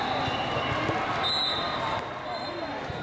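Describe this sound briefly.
Volleyball play in a large hall with several courts: a constant din of many voices and players calling, over which volleyballs thud as they are struck and bounce, and sneakers squeak briefly on the court.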